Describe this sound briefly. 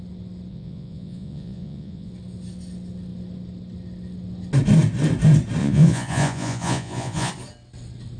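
Japanese-style pull saw cutting notches in softwood boards in quick, rasping strokes, in two spells.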